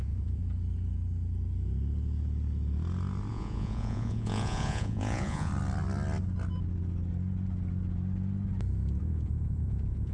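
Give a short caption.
Off-road vehicle engine running under way, a steady low drone whose pitch steps up and down several times with the throttle.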